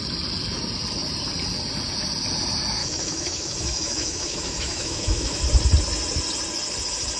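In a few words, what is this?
insects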